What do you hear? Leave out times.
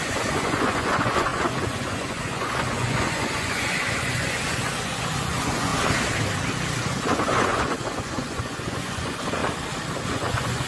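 Road traffic heard on the move: vehicle engines running steadily under an even rush of wind and tyre noise. A few brief louder rushes stand out.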